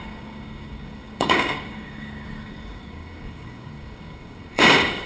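Aerial firework shells bursting: a bang about one and a half seconds in and a louder one near the end, each dying away over about half a second.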